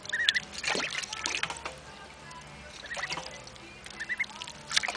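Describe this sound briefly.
Ducklings giving short, high peeps while dabbling at a shallow water dish. Their bills slap and splash in the water now and then.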